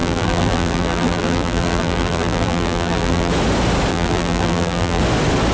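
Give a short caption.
MZ motorcycle engine running at road speed under heavy wind rush on the bike-mounted microphone.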